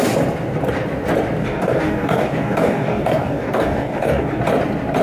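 A flywheel-driven mechanical press cycling, each stroke a sharp clank, evenly about twice a second, over the steady rush of a gas forge burner.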